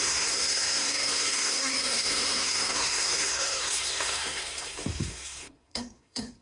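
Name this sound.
hammer, angle grinder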